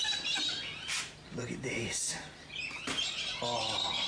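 Small birds chirping in short high calls, strongest at the start and again near the end. There are two sharp clicks, about a second in and just after three seconds.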